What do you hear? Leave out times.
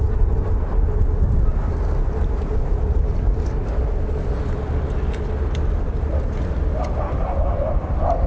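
City street ambience.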